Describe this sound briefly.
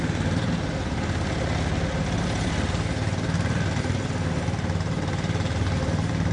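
Engine of a wooden river boat running steadily under way.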